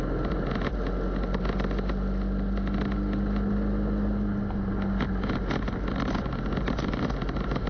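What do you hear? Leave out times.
Racing go-kart engine running hard at racing speed, heard close up from the kart itself, its note shifting as the revs change through the lap.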